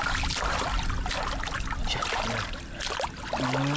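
Hands digging and scooping wet mud in shallow muddy water, with irregular splashes and slops as the mud is churned and thrown aside.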